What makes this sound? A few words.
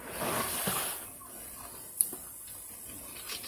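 spoon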